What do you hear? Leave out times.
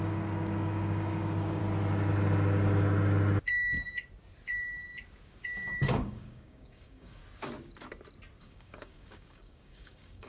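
Hisense microwave oven: three short keypad beeps.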